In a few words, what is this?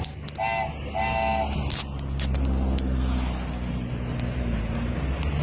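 train whistle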